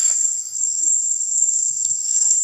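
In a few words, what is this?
insects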